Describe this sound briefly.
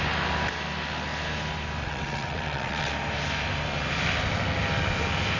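Paramotor engines and propellers running steadily at high power.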